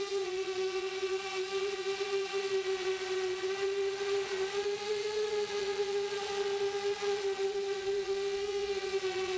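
Mini quadcopter's motors and propellers whining steadily while it hovers, one strong pitch with many overtones that wavers slightly up and down.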